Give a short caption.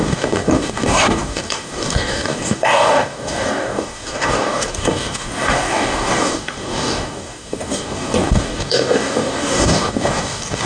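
Scattered clicks, scrapes and rustles of a screwdriver turning and pressing a foot strap screw down through the thick deck pad of an inflatable board, trying to catch the thread of the insert beneath.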